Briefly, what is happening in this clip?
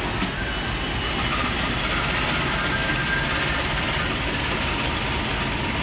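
Diesel engine of a GE CC204 diesel-electric locomotive running as it hauls a passenger train slowly out of the station, a steady low rumble that grows louder as the locomotive draws level.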